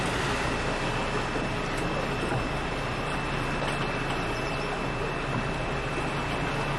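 Small boat's motor running steadily under way, with a hiss of wind and water over it.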